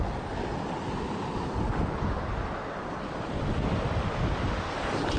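Wind buffeting the microphone over waves washing against a rocky shoreline. A short knock comes about five seconds in.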